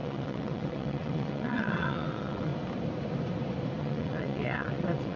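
Steady hum and hiss of a running car heard inside its cabin, with a faint constant tone. A voice murmurs faintly about one and a half seconds in and again near the end.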